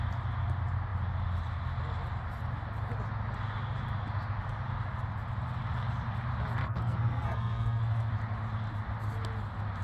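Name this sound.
wind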